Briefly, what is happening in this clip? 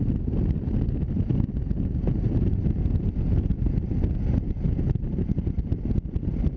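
A motorcycle riding at a steady speed, heard as a loud, steady low rumble of wind buffeting the microphone of a camera mounted on the bike.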